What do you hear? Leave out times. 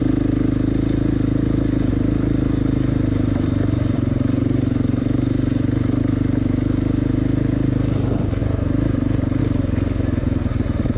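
Dirt bike engine running steadily while the bike is ridden along a gravel trail, its pitch dipping briefly a couple of times as the rider eases off the throttle.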